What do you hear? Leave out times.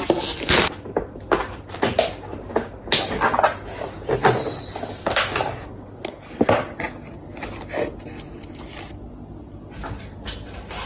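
Hands rustling and crinkling the plastic packaging of an instant pasta cup and its foil sachets, with irregular light clicks and taps on a wooden table.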